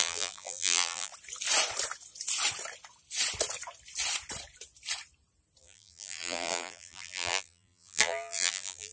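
Shallow muddy water being scooped and splashed out with a bowl, in repeated splashes about one or two a second with a short lull a little past the middle. A sharp click comes near the end.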